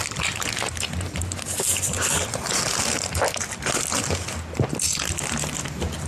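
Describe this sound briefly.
Close-up mouth sounds of chewing and crunching crispy fried chicken, with short crisp crunches throughout.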